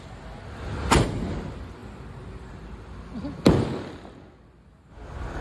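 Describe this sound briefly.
Ground-set firework tubes firing.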